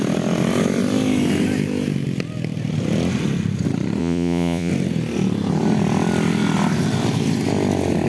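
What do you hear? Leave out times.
Small motorcycle engines running and revving, the pitch rising and falling over and over.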